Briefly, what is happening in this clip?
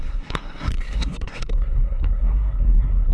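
Heavy wind buffeting on a bike-mounted camera's microphone as a road bicycle rides along at speed, a loud steady rumble.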